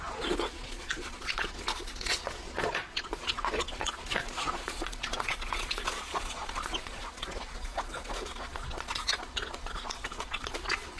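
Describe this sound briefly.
Close-miked eating of braised bone marrow: wet slurping, sucking and smacking mouth sounds, with irregular clicks of a spoon scraping inside the bone.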